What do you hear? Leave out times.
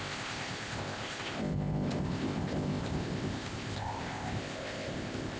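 Steady rain falling during a thunderstorm.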